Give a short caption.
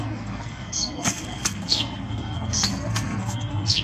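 Birds in a pigeon loft chirping.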